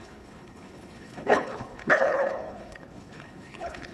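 A dog barks twice, about one and a half seconds in and again half a second later, the second bark longer.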